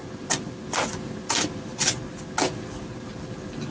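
A deck of oracle cards shuffled by hand: six sharp slaps of the cards, about two a second, then they stop.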